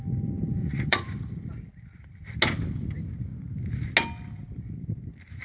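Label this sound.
hammer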